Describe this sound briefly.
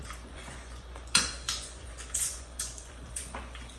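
Kitchen utensils and dishes clinking and scraping in short scattered knocks.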